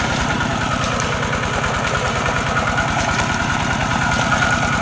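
Small engine idling with an even, rapid chugging and a faint steady whine over it.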